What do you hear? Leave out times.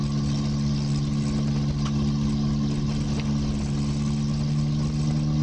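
Engine of an off-road vehicle driving up a gravel mountain track, heard from inside.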